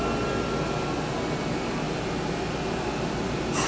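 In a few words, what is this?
electric train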